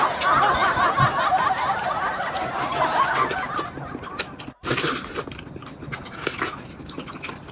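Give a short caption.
People chewing food close to the microphone, with scattered small clicks and crackles.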